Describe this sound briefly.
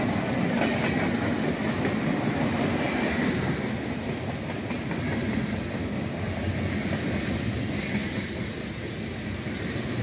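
Mixed freight train rolling past close by, a steady rumble of steel wheels on rail, with wheels clicking over the rail joints.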